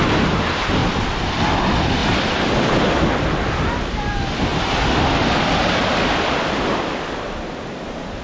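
Sea surf washing onto a beach, with wind buffeting the microphone in a heavy low rumble that eases a little near the end.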